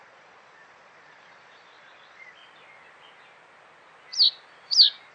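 Common reed bunting singing: four short, high notes that slide downward, starting about four seconds in, the last two in quick succession, over a faint steady background hiss.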